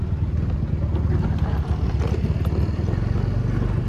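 Motorcycle engine running steadily as the bike rides along, heard from on the bike.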